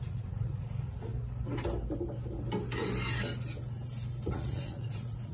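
Kitchen handling noises: a few short knocks and clinks of utensils and dishes on the counter, over a steady low hum.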